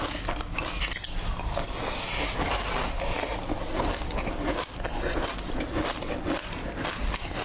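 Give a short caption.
Loud crunching and chewing of a mouthful of black seeds, a dense crackle of many small cracks, with a plastic spoon now and then scraping through the seeds in a glass bowl.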